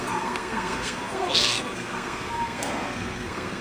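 A black-and-white cat meowing faintly and briefly over low background noise.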